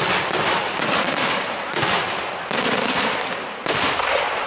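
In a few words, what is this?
fireworks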